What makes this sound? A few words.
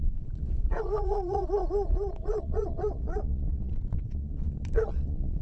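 dog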